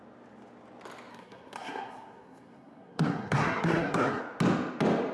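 Hammer nailing metal bullnose corner bead onto drywall at the top of an opening. About two and a half seconds in comes a quick run of roughly ten sharp blows, about three a second, after a few faint knocks.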